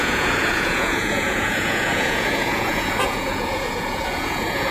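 Steady roaring street noise with a low traffic rumble and no distinct events; a faint click about three seconds in.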